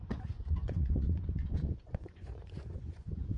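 Quick irregular footsteps and shoe scuffs on cobblestone paving, sharp knocks over a steady low rumble, as a parkour runner runs up and jumps off a concrete block into a flip.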